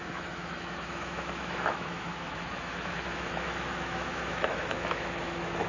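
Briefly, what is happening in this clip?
The Ram Power Wagon's 6.4-liter V8 running at low, steady revs as the truck crawls off-road.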